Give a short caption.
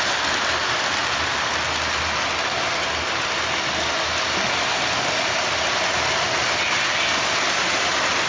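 Electric model trains running on a layout's metal track: a steady rolling rumble and motor hum, with small swells as trains pass nearby.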